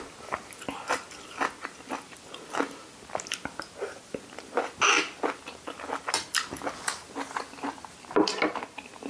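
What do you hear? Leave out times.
Close-up eating sounds: raw cucumber and pig's ear being bitten and chewed, with irregular crunches and wet chewing and a few louder bites.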